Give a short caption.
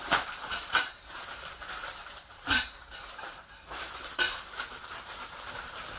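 Metal tubes of a keyboard X-stand clinking and knocking together as they are handled and fitted, in scattered clanks.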